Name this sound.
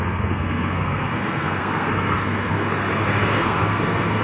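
traffic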